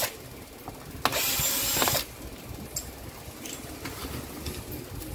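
Cordless drill-driver backing out the screw that holds a demolition hammer's tool retainer plate: a brief whir, then a longer run of about a second, over a steady low hum.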